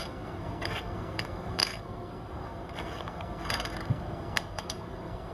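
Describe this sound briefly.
Bengal kittens playing around a plastic treat ball and toys on a hard floor: scattered light clicks and knocks over a steady low background hum.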